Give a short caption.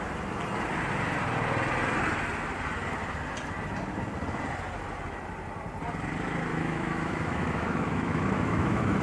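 Street traffic, with vehicle engines running and passing.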